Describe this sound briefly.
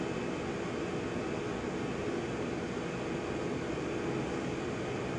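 Steady running noise of a roll-to-roll plastic-film machine, its rollers carrying the film web, with a faint high whine over it.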